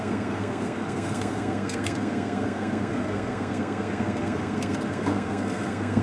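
A few light clinks of a metal spoon against a steel bowl and pot as chilli powder is spooned over vegetables, over a steady background hiss.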